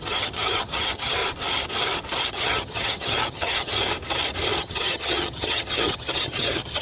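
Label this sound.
bucksaw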